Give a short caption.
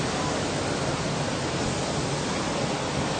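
Steady rush of a waterfall and mountain stream cascading into a pool.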